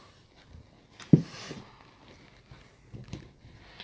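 A single sharp knock of a glass or bottle set down on the table about a second in, with faint handling clicks later.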